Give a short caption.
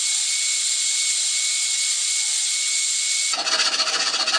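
A run of workshop power-tool sounds on metal parts.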